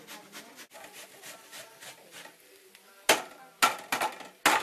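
Apple being grated on a metal box grater: a run of rasping strokes, about three a second, then several loud knocks near the end.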